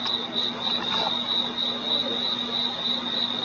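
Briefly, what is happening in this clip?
Crickets chirping.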